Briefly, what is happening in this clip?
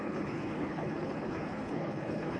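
Airbus A320neo's underwing turbofan engines, Pratt & Whitney geared turbofans, spooling up to takeoff thrust heard from inside the cabin.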